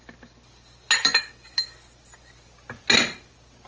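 Metal fork parts clinking and knocking together as a motorcycle front fork tube is slid into its slider and handled. There are several sharp, ringing clinks: a quick cluster of three about a second in, and a louder one about three seconds in.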